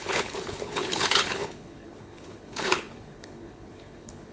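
Rustling and handling noise from rummaging among toy figures, lasting about a second and a half, then one short rustle about three seconds in.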